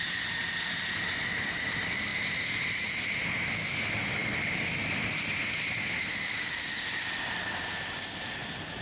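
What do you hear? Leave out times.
Military jet engines running loud and continuous.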